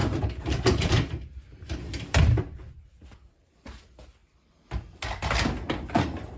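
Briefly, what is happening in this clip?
Metal wire racks of a Neff dishwasher rattling as they are rolled back in on their rails, each hitting home with a sharp clunk.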